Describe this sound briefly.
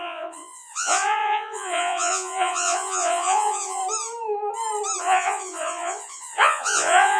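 A husky howling in long, wavering, up-and-down howls, almost without pause.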